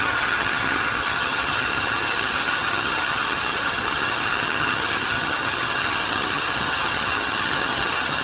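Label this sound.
jet engine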